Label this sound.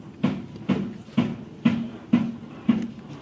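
lever cutter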